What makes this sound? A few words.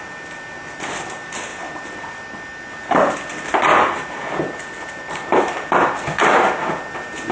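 milk carton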